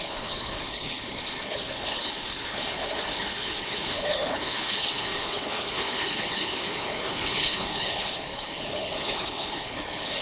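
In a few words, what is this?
torch flame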